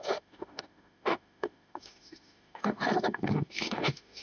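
Crinkling and crackling of the clear plastic wrap on a sealed trading-card box as it is handled: scattered clicks at first, growing denser and louder about three seconds in.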